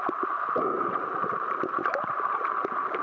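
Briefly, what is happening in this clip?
Underwater sound picked up by a camera in its waterproof housing while snorkeling: a steady hum with irregular sloshing water noise beneath it that comes and goes.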